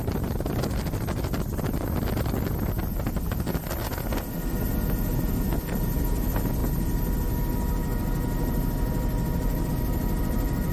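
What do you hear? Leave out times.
Helicopter in flight, heard from inside the cabin: a loud, steady rotor and engine drone.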